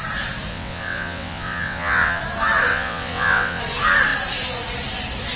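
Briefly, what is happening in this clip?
Crows cawing.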